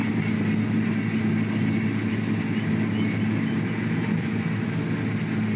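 John Deere 3520 sugar cane harvester running steadily while harvesting, heard from its cab: a loud, even machine drone with a constant low hum.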